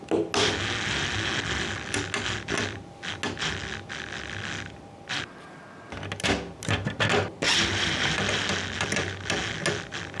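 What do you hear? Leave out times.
Long Lego Technic gear train of grey 24-tooth gears driven by an electric Lego motor: the meshing teeth click and knock irregularly, with stretches of rattling whir.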